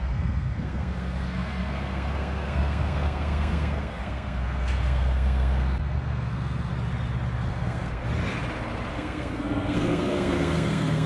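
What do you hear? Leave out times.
Heavy diesel trucks towing trailers, including log trucks, driving past one after another. Their engines and tyres swell and fade as each one goes by.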